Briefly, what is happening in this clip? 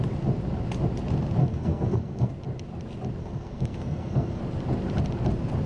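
Running noise of a fast passenger train heard inside the carriage: a steady low rumble of wheels on the rails, with scattered light clicks.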